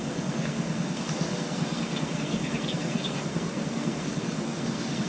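Steady low rumble of open-air ambience on the river, with a bird giving a quick run of three chirping notes about two seconds in.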